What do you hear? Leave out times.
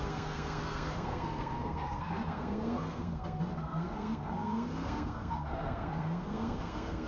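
LS V8 in an E36 BMW drift car driven hard through slides.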